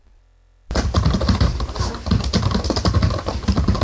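Typing on a keyboard: quick, irregular key clicks that start about a second in.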